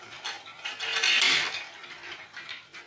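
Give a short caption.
Plastic balls rolling and clacking through a plastic building-block marble run, dropping through track pieces and swirling around funnels. The clatter comes in several bursts.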